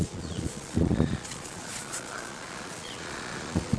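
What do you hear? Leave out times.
Gusts of wind buffeting the microphone outdoors.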